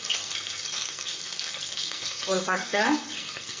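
Hot oil sizzling steadily in an aluminium pressure cooker on the stove, with a short spoken phrase about two and a half seconds in.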